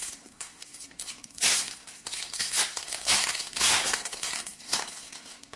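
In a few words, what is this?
card pack wrapper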